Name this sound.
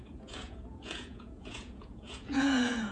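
man's voice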